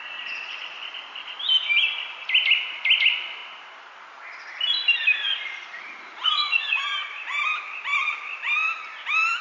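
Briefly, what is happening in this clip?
Birds chirping and singing, many short calls over a steady outdoor hiss.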